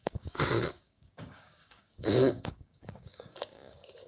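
Two short, rough vocal noises about a second and a half apart, with a few light clicks between them.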